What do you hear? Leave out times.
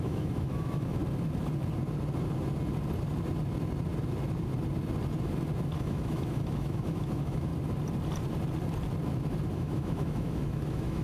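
Steady engine hum and rumble heard inside the cabin of a Boeing 747 as it taxis, with no change in pitch or level.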